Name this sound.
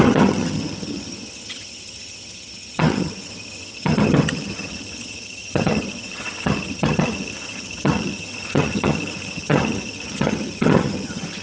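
fireworks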